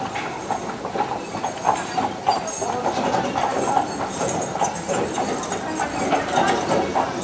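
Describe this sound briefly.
Horse-drawn wagon rolling: horse hooves clip-clopping over a steady rattle of wheels.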